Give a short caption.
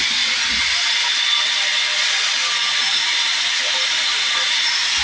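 Handheld power saw cutting into the perpend mortar joints and damaged brick faces, cutting them back to take brick slips. After a few light knocks.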